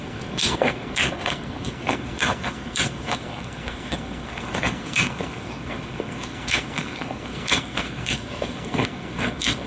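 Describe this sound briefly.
A person chewing close to the microphone.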